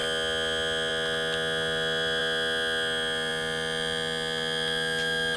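Mercury outboard's electric power trim/tilt motor running with a steady pitched hum as the outboard is trimmed down to level, cutting off suddenly near the end when the switch is released.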